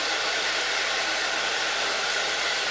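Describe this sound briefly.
Steam locomotive blowing off steam: a steady, even hiss.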